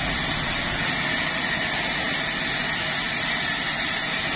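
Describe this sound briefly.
Sawmill headsaw running steadily: a constant machine noise with a steady high whine.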